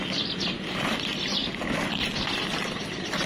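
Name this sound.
rustling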